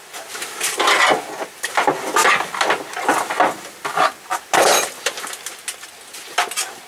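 Irregular handling noises from hand work on the alternator wiring: scattered clicks, rustles and light clatters, the loudest a short scrape about four and a half seconds in.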